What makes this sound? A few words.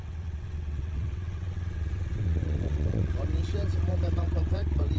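motorcycle engine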